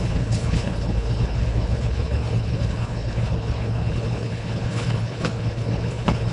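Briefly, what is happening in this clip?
A steady low hum of machinery.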